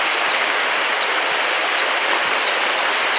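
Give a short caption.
Steady, even rush of flowing river water, with a few faint short high peeps over it.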